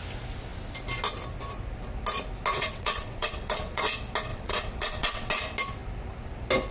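A metal spoon knocking and scraping against a metal cooking pot while mung beans are scraped out of it: a run of sharp clinks, about two or three a second, starting about a second in, with a louder clatter near the end.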